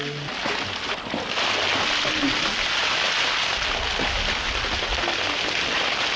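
Bucketfuls of ice water pouring and splashing down over people's heads, a steady rushing splash. A short yell opens it, and a rising shriek starts near the end.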